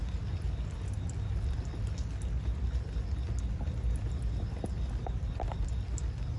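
Rainwater dripping from a car's underbody onto wet asphalt: scattered light ticks and three louder drops between about four and a half and five and a half seconds in, over a steady low rumble.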